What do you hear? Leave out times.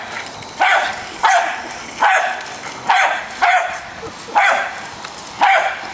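Jack Russell terrier barking at a remote-controlled toy car.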